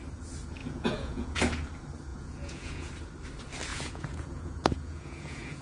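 Gas stove control knob being turned to light a burner: soft handling noises, then one sharp click about four and a half seconds in.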